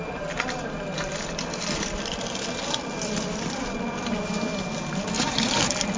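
Scale RC rock crawler on a Vanquish VS4-10 chassis climbing loose rock: its small electric motor and geared drivetrain whine, rising and falling with the throttle, over crunching and clattering of rocks under the tyres, busiest about five and a half seconds in.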